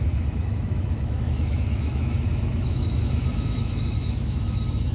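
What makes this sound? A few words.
freight train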